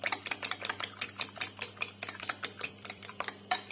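Metal fork beating eggs in a ceramic bowl: quick, even clicks of the fork striking the bowl, about five a second.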